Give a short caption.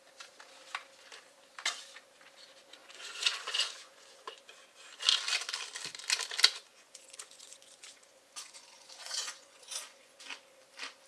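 Hard plastic Doraemon popcorn bucket being handled: many clicks and taps as its hinged head lid and rubbery door flap are opened and shut, with several longer rustling bursts of popcorn shifting inside the bucket.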